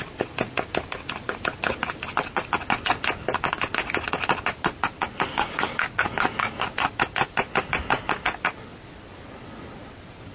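Thin metal stirring rod ticking against the wall of a small plastic cup as gold model paint is stirred briskly: a fast, even run of faint clicks, about six a second, that stops a couple of seconds before the end.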